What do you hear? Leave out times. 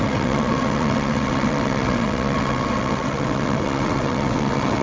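Liebherr 932 30-tonne tracked excavator's diesel engine running steadily while the hydraulics work the boom and bucket.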